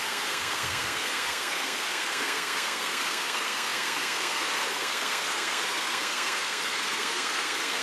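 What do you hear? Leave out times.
Hot-spring stream of a waterfall rushing and splashing down smooth rock slabs: a steady, even rush of water.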